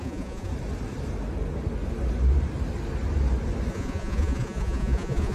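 City bus engine running close by, a steady low rumble under street traffic noise that grows slightly louder.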